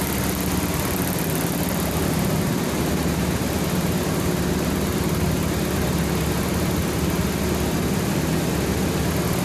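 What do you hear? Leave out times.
Yitai centre-line zipper needle looms running steadily: an even machine noise with a constant low hum.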